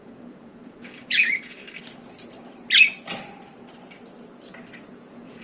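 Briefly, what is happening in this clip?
Pet budgerigars calling: about six short, loud, high calls spread out, with faint chirps and clicks in between, over a steady low hum.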